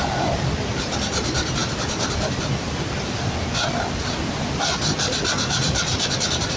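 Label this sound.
marker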